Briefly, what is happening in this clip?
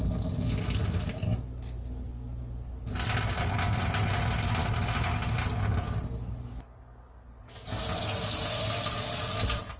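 Noodle cooking water trickling and splashing from a pot into a stainless-steel sink as instant noodles are drained, in several long pours. Later come shorter crinkling and tearing sounds of seasoning sachets being opened and their powder shaken over the noodles.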